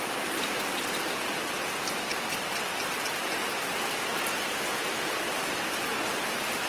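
A steady, even, rain-like hiss, with a few faint light clicks about two to three seconds in.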